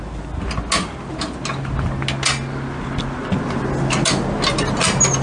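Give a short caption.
A red high-lift farm jack being pumped.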